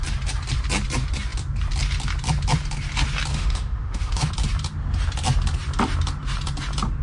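Trigger spray bottle of degreaser squeezed again and again, a string of short hissing sprays about two or three a second, over a steady low hum.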